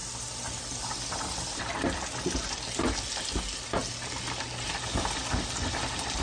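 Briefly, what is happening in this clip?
Sliced onions and garlic frying in oil in a non-stick frying pan, a steady sizzle, with frequent clicks and knocks of a spoon stirring against the pan.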